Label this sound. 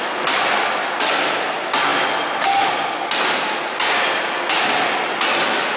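forging hammer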